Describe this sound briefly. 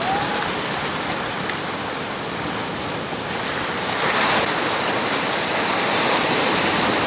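Ocean surf.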